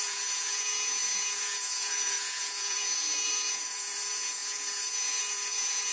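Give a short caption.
Porter-Cable bench belt sander running with a steady whine while cut steel pieces are held against the belt, grinding their edges clean before welding.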